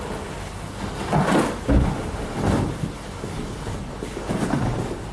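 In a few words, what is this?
handling noise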